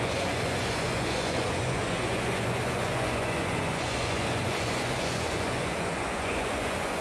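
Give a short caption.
Concept2 air rowing machine worked hard.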